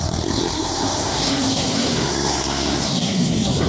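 Racing lawnmower engines of the open modified class running hard as the karts go by. About three seconds in, one engine's pitch falls.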